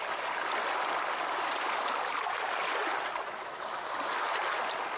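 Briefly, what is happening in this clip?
Moving water.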